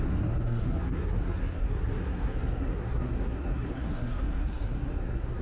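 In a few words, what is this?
traffic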